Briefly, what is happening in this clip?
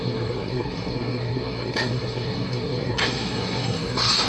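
Inside a Mercedes-Benz O 530 Citaro city bus under way: a steady engine hum with body and fittings rattling.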